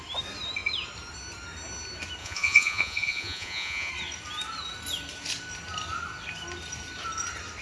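Several birds calling: short whistled chirps that rise and fall, overlapping throughout, with a louder chattering burst about two and a half seconds in.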